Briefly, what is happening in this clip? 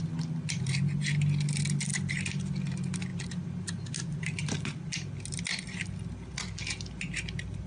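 Bar of dry soap being carved with a utility-knife blade. There are many short, crisp crunching scrapes and cracks in quick succession as thin curls and flakes are shaved off.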